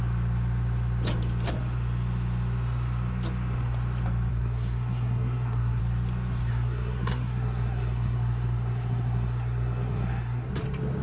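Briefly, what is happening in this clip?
Backhoe loader's diesel engine running steadily with a regular pulse in its note, with a few sharp knocks scattered through as it works.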